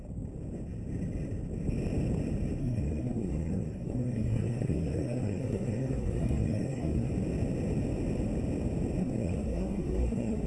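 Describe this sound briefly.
Car driving on a paved road, heard as steady road and wind rush at a hood-mounted action camera.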